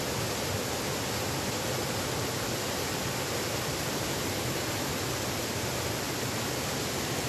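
Waterfall cascading over rocks: a steady, loud rush of white water.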